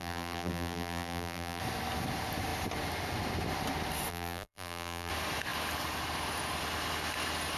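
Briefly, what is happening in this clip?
Lexus IS-F's 5.0-litre V8 idling steadily.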